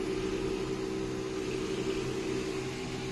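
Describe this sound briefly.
Steady hum inside a moving car's cabin, with road noise and a fan-like drone. The car's engine is idling while the car is towed at about 40 km/h.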